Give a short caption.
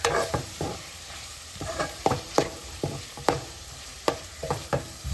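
Metal spatula scraping and knocking against a large aluminium pot as dried squid gravy is stirred, over a steady frying sizzle. The gravy is cooking uncovered and being stirred constantly so the squid's moisture cooks off and it fries down thick.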